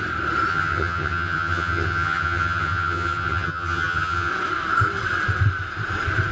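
Engines of a line of motocross bikes running and revving together at the start gate, a dense steady engine din. Irregular low thumps come in from about three and a half seconds in.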